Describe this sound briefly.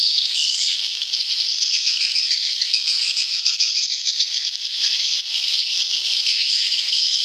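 Dense, continuous, high-pitched twittering of swiftlets from a swiftlet lure-sound recording, the kind played in swiftlet houses to draw the birds in to nest.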